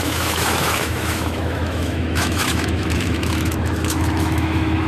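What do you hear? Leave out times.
Plastic trash bags rustling and crackling as they are handled, with phone handling noise, over a steady low hum.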